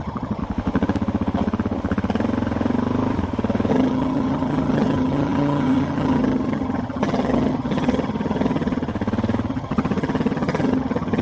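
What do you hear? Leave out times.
Dual-sport motorcycle engine running close to the microphone, its pitch rising and falling as the throttle is worked, with a few sharp knocks along the way.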